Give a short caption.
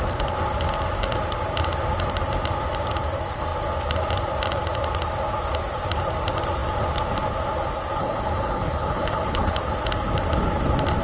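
Road bike riding at speed, heard through a camera microphone: steady wind rumble and tyre-on-road noise with small scattered rattles.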